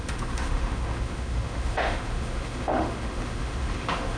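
Prawns in a little spiced water bubbling and sizzling low in an uncovered clay pot as the water boils down, with three brief clicks in the second half.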